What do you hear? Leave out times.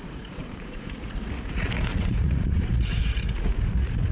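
Riding noise from a bicycle moving fast over bumpy grass: a steady low rumble of wind on the microphone and tyres on the ground, with scattered clicks and rattles from the bike.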